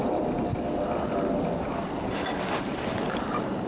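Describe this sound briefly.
Wind buffeting the camera microphone outdoors.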